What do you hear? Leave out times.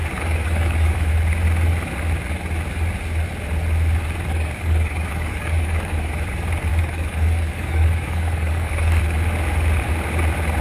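Eurocopter EC120B helicopter hovering, heard close up: a steady, loud, low churning rotor noise with engine hiss above it.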